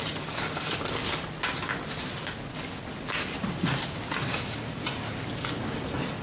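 Paper printout being folded and creased by hand: faint scattered rustles and crinkles with a few sharper crackles.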